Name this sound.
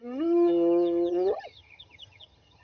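animal calls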